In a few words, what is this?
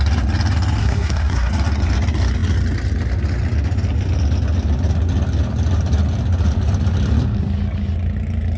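car engine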